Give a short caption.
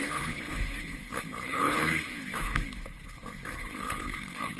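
Motocross bike engine heard on board while riding a dirt track, revving up and falling back again and again as the rider accelerates, shifts and backs off between bumps and corners.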